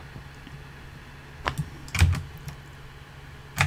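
A handful of faint, scattered computer keyboard clicks, spaced a second or so apart, with a soft low thump about two seconds in.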